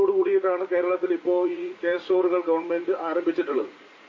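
A man giving a speech into a handheld microphone.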